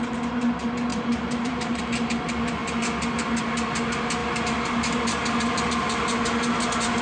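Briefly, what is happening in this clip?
Union Pacific diesel locomotives at the head of a coal train approaching and rolling past, their engines running with a steady drone. A rapid run of clicks grows denser and louder as the units near and pass.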